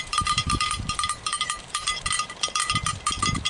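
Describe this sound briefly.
A sheep's bell clanking quickly and irregularly as sheep trot along, each clank with a bright metallic ring, with a few low rumbles of wind on the microphone.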